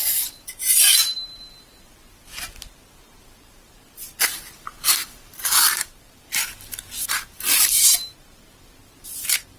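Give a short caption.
A string of separate sharp clicks and clinks, tearing and slicing sounds.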